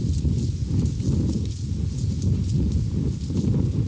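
Wind buffeting the microphone as a steady low rumble, with faint irregular crunches of footsteps in dry sand, roughly two a second.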